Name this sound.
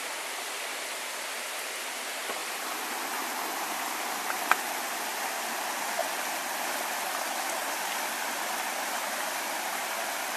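stream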